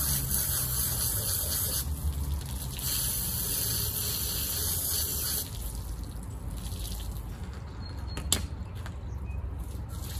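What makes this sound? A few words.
water spray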